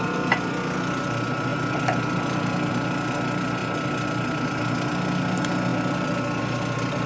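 Metal lathe running with a steady hum holding several fixed tones, with a few faint light clicks.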